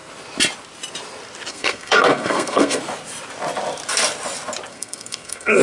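Sharp metal clanks and scrapes as a claw hammer is levered against the steel bracket of a mower deck's roller wheel, bending the bent-down bracket back up. The loudest clank comes about two seconds in, with a longer, denser clatter near the end.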